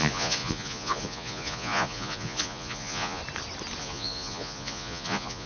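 Pigs grunting and feeding: one loud grunt right at the start, then smaller snuffles and scattered clicking chewing noises.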